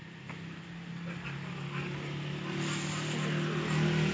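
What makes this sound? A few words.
vehicle engine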